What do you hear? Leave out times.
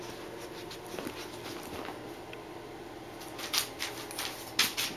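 A few short rustles and crinkles.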